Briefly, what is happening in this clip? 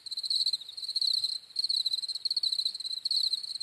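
A chorus of European field crickets chirping steadily at night, a dense pulsing high-pitched trill that never stops.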